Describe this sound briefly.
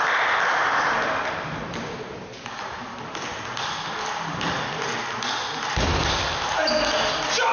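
Table tennis hall between rallies: scattered voices and sharp clicks of balls from the tables.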